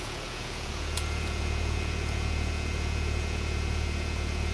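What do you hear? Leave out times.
Carrier 25HCE4 two-ton heat pump outdoor unit running, its condenser fan and compressor giving a steady hum with a few faint steady tones.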